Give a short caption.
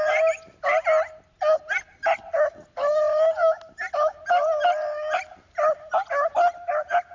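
Beagles baying as they trail a rabbit's scent line. A few long drawn-out bawls open the sequence.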